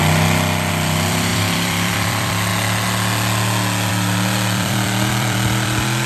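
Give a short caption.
Modified V8 pulling-tractor engine running hard under load while dragging the weight sled, a steady note that slowly fades as it pulls away.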